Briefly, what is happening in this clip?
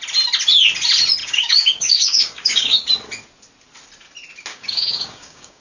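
American Singer canary singing roller-canary style.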